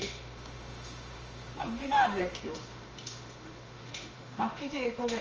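Metal kitchenware clinking: about four sharp clinks of a pot and utensils, spread over a few seconds.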